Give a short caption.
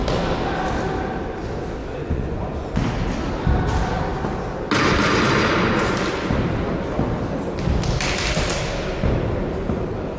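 Voices talking indistinctly in a large echoing hall, with scattered thuds and knocks.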